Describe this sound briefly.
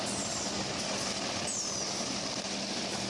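PS foam vacuum forming machine line running.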